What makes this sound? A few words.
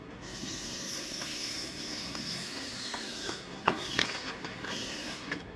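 tennis ball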